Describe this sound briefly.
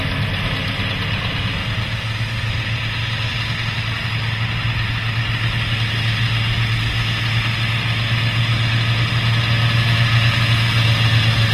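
Ruston diesel shunter's engine running with a steady low hum, growing louder as the locomotive approaches.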